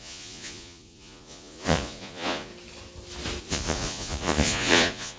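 Handling noise from a hand-held phone being swung about: scattered knocks, bumps and rubbing, sparse at first and coming thicker in the second half. A faint steady hum sounds under the first part.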